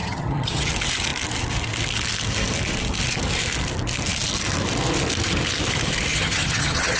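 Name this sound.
cellophane wrapper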